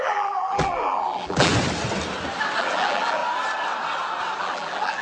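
A thrown medicine ball ends in a loud crash about one and a half seconds in, followed by a continuing noisy clatter and laughter.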